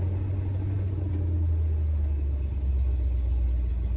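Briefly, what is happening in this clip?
Classic Ford pickup truck driving, heard from inside the cab.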